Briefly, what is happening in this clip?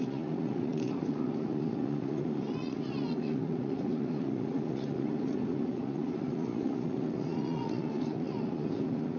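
Jet airliner cabin noise in flight: a loud, steady low rumble of engines and airflow heard from a window seat, unchanging throughout.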